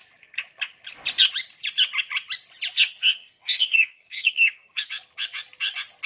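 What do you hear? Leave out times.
Long-tailed shrike singing a fast, nearly unbroken string of sharp chirps, clicks and short whistled notes, many of them quick upward glides, with hardly a pause.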